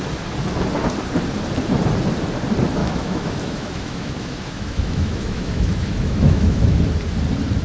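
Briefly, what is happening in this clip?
Thunderstorm: steady rain with rolling thunder.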